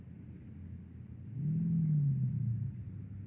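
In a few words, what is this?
road traffic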